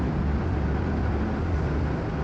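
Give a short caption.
Steady low rumbling background noise with a constant hum, with no distinct strokes or events.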